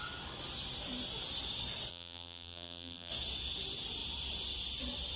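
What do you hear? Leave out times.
A steady high-pitched insect chorus that runs without a break, over a low background rumble.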